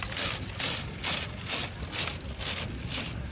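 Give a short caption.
Bicycles rolling over dry, dusty ground.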